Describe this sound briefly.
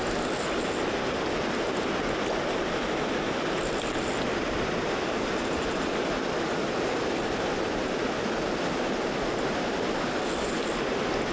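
Steady rush of a fast-flowing river.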